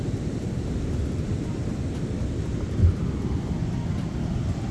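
Steady low rumble of wind buffeting the microphone, with one dull thump about three seconds in.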